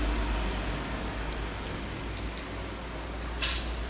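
Steady low hum of the room, with a few faint clicks and one short scrape near the end as small pump parts and a screwdriver are handled.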